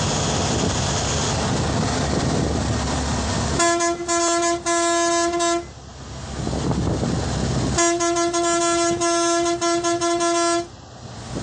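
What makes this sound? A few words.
vehicle horn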